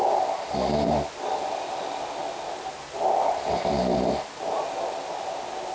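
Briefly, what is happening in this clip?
A person snoring.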